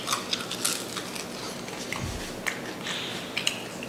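Mouth chewing a crispy breaded fried chicken wing: many small crunches and crackles, with a dull thump about two seconds in.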